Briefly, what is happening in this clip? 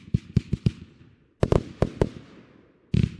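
A 100-shot, 30 mm fireworks cake firing in volleys.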